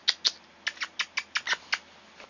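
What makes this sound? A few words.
mouth clicks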